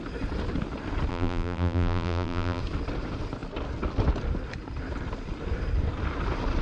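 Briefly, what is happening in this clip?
Riding noise of a mountain bike descending a dry dirt singletrack at speed: a steady rush of wind on the action camera's microphone and tyres rolling over dirt, with scattered short knocks from bumps.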